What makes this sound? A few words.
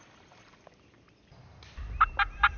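turkey call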